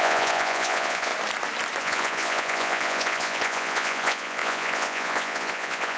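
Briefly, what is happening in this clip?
A large stadium crowd applauding, thousands of hands clapping steadily.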